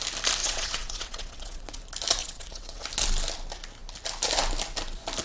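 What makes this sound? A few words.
foil wrapper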